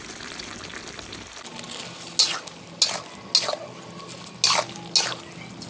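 Metal spatula scraping and knocking against a wok while saucy rice vermicelli and greens are stirred. The five sharp clanks start about two seconds in, over a low, steady simmering hiss.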